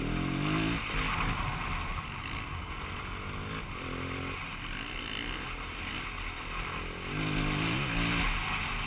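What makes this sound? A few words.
motorcycle engine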